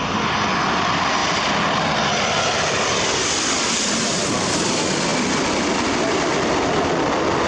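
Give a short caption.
Japan Airlines Boeing 787-9 passing low overhead on landing approach.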